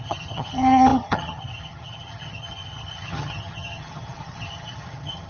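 A cricket trilling faintly in the background, a thin steady high tone in stretches with short breaks, over a low steady hum. A short voiced sound comes about half a second in.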